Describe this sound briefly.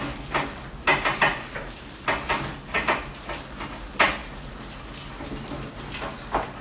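Rats scrambling over the wire-mesh lid of a glass-tank rat trap.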